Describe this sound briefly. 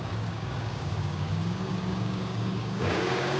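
Grave Digger monster truck's supercharged V8 engine revving as it is driven on the dirt.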